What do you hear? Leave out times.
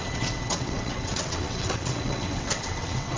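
Mammens Maskiner K3G automatic end-load cartoner running: a steady mechanical clatter with frequent sharp clicks and a high, steady whine.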